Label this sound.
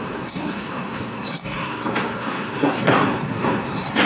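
bird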